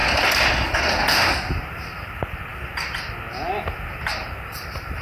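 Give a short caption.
Garage door opener running as the sectional garage door rolls up, with a steady motor tone.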